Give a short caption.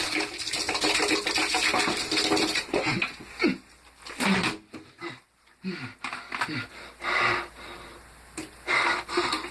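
Wordless vocal sounds from a young person (sighs, grunts and laughter) over scattered clicks and wet squelches of hands kneading glue-and-detergent slime.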